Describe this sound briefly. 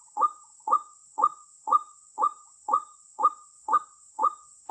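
White-breasted waterhen (ruak-ruak) calls.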